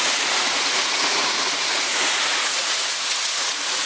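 Small waterfall pouring off a rock cliff and splattering onto wet rocks: a steady hiss of falling water.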